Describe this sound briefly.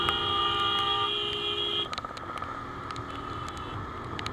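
Wind and wet-road noise with the Benelli TNT25's single-cylinder engine running at highway speed.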